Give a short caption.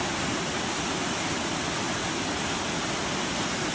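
Steady, loud rush of a large waterfall and whitewater pounding over rocks.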